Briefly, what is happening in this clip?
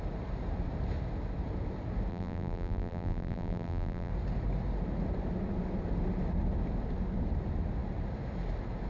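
Wind buffeting the camera's microphone outdoors on open water, a steady low rumble that swells and eases.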